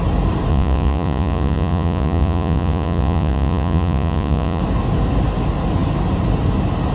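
Steady rushing hum inside a parked car's cabin, from the car's idling engine and ventilation fan.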